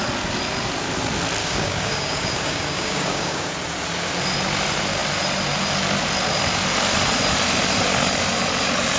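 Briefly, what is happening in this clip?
DJI T40 agricultural drone's rotors running at flight power, a loud steady whir.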